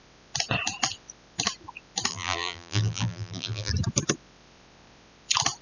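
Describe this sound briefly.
Light, irregular computer mouse clicks and keyboard keystrokes.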